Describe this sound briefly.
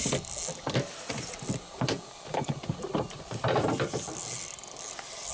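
Spinning reel cranked and rod worked while a hooked hampala barb is pumped in.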